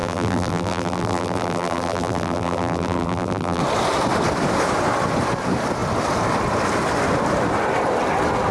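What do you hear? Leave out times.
Wind buffeting the microphone over choppy water, with water rushing and splashing in uneven surges.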